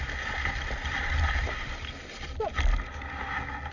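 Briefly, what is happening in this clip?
Steady rushing travel noise of a dog-drawn rig moving fast along a trail.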